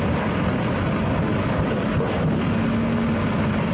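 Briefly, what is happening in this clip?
Hitachi Zaxis 200 tracked excavator's diesel engine running steadily as the machine is driven on a self loader truck's deck and down its ramp.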